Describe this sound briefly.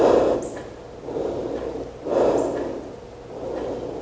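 A woman breathing slowly and deeply while holding a floor stretch.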